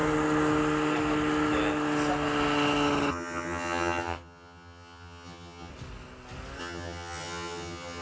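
Single-engine propeller light aircraft on landing approach, its engine droning steadily with the pitch sinking slightly. The sound drops off abruptly about four seconds in, leaving a quieter tone whose pitch wavers up and down near the end.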